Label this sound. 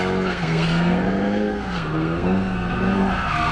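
drift car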